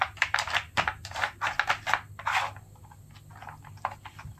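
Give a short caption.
A cat playing with a toy.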